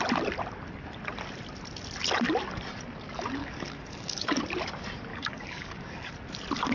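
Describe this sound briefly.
Canoe paddle strokes in calm lake water.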